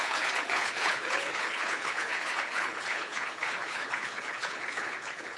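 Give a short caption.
Audience applauding.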